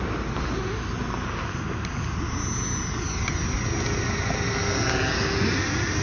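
Small electric motor and propeller of an XK A500 mini Corsair RC plane whining in flight, its pitch bending up and down as it passes, growing louder about two-thirds of the way in.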